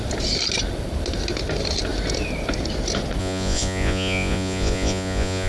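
Scattered sharp clicks and a brief rustle as a camera and its bag are handled, with a few short bird chirps in the background in the second half.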